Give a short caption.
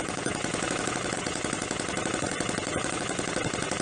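MUSA F1 2.7cc miniature single-cylinder gasoline model engine running with a rapid, even firing rhythm.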